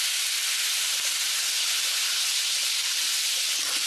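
Freshly cut radish and potato pieces sizzling loudly in hot mustard oil, a steady, even hiss as they fry.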